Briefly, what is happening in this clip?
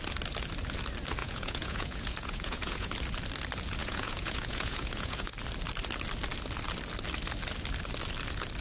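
Steady rain, a dense, even crackle of drops pattering.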